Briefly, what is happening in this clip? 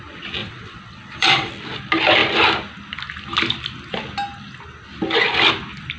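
Metal spatula scraping chopped banana blossom out of a plastic basin into a wok of coconut-milk broth.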